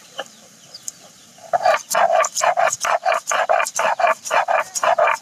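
Stone roller of a sil-batta grinding stone scraping back and forth over cumin and mustard seeds on the wet stone slab, grinding them to a paste. It starts a little over a second in, in quick, even strokes of about four a second.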